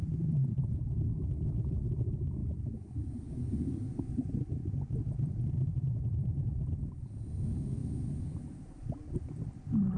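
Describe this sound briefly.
Underwater sound of a diver breathing through a scuba regulator: exhaled bubbles rumble in surging bursts.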